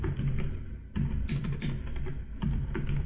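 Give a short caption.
Computer keyboard typing: fairly quiet runs of quick key clicks, broken by a few short pauses.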